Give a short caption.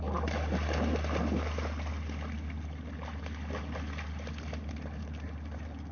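Labrador dogs splashing and wading through shallow pond water.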